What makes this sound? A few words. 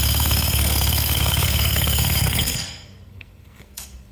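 jackhammer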